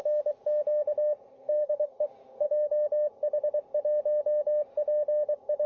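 Morse code tone of a ham transceiver's CW sidetone, a steady pitch near 600 Hz keyed in dots and dashes by the contest logging software. The transmitter is switched off, so only the sidetone sounds.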